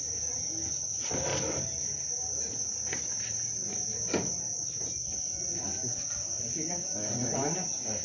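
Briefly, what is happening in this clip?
Many farmed black crickets chirping together in one continuous high-pitched trill, with a few faint knocks.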